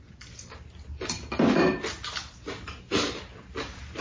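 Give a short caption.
Eating at a table: metal chopsticks clicking against ceramic bowls and plastic trays, with chewing.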